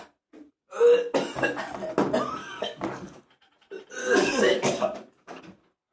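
A man coughing and clearing his throat hard in several fits, his mouth burning from a very hot chilli. A short cough at the start, a longer spluttering fit about half a second in, and another fit near the end.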